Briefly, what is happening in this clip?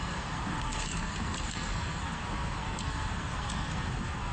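Wind rushing over the microphone of a bike-mounted action camera on a descent, a steady low rumble mixed with tyre noise on the asphalt. A few short clicks come and go over it.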